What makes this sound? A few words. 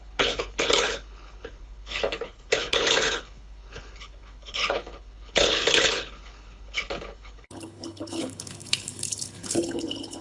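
metal bowl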